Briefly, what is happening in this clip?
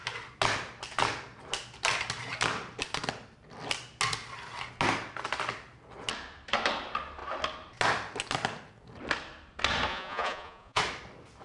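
Handboard tricks on a countertop.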